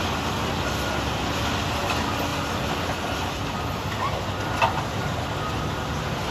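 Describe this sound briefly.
Heavy diesel engines of Caterpillar 395 excavators and haul trucks running steadily, with scattered clanks of rock and steel.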